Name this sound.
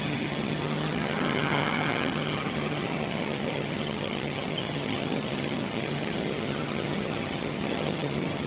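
outdoor ambience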